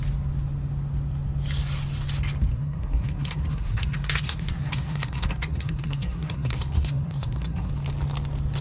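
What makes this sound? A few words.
foil duct wrap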